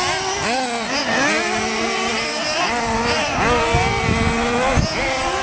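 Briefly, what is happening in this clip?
Several 1/8-scale RC buggies' small nitro engines buzzing at high revs, overlapping, their pitch rising and falling repeatedly as they throttle up on the straights and lift off for the corners.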